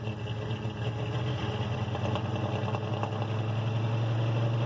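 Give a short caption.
Carbureted 1978 Chevy C10 350 small-block V8 idling steadily on a cold start.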